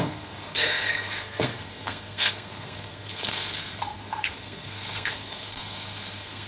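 Scattered light clicks and knocks of small objects being handled, over a faint steady hum.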